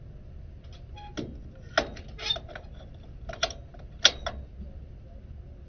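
Race-car cockpit latches and fittings being handled: about five sharp metallic clicks and clanks spread over a few seconds, over a low steady rumble.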